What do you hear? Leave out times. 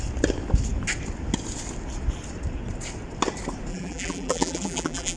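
Tennis balls struck by rackets and bouncing on a clay court: a scattered series of sharp pops.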